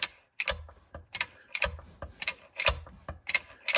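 Hydraulic jack on a shop press being pumped by hand as it presses a pulley onto a water pump shaft: sharp clicks about twice a second, with a dull knock about once a second.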